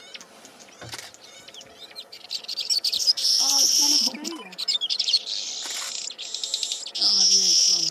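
Wild birds calling: quick repeated chirps at first, then loud harsh buzzing calls starting about two seconds in and again about seven seconds in.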